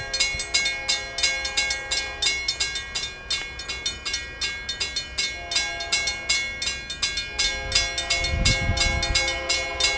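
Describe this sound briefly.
A Union Pacific diesel locomotive's multi-chime air horn on an approaching coal train.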